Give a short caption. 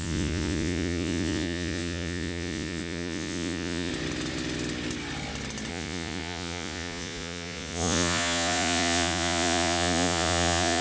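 Petrol-engine pole chainsaw running at a low speed.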